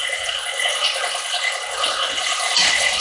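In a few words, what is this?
stand mixer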